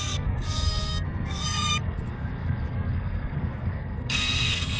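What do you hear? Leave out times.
Peregrine falcon calling from the nest box.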